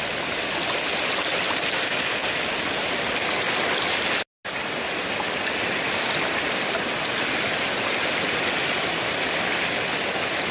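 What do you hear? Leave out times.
River water flowing and rushing steadily, with a few brief cuts to silence.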